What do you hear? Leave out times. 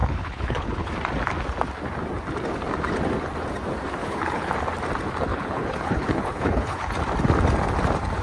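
Wind buffeting the microphone over the rumble of a vehicle driving on a gravel track.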